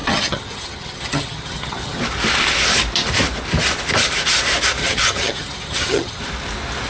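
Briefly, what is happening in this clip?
Kitchen knife slicing an onion on a wooden cutting board: a run of irregular rubbing, scraping strokes with a few sharper knocks of the blade on the board.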